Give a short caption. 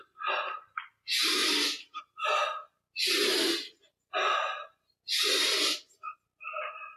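A man's forceful breathing paced to a Yogoda energization exercise with side arm swings.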